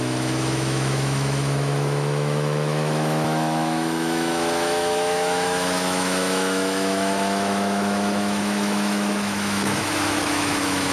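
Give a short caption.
Race car engine heard from inside the stripped cabin.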